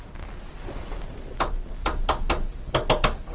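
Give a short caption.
Sharp, irregular clicking of the FG085 function generator's controls being worked by hand to adjust the frequency.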